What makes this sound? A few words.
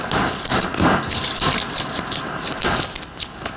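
trading cards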